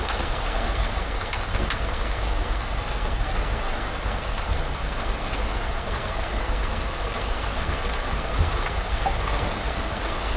from/behind window, Mladinska, Maribor, Slovenia - rain in march, few ice crystals
15 March 2015